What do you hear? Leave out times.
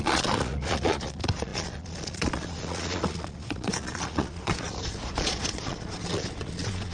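Cardboard boxes wrapped in plastic film and packing tape being handled and torn open by hand: scraping, crackling and rustling, with many sharp snaps and taps.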